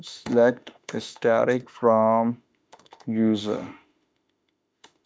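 Typing on a computer keyboard, keystrokes coming in short runs, with a man's voice saying a few short words in between.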